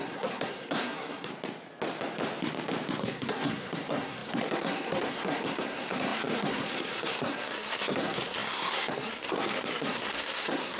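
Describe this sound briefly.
Fireworks launching and bursting overhead in a rapid, continuous string of sharp pops and bangs.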